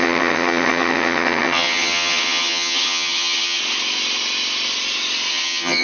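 1987 Takisawa MAC V2E vertical machining center running under power, its spindle head traveling down toward the workpiece: a steady machine hum and whine with a few held tones. The sound changes about one and a half seconds in and a click comes about five and a half seconds in.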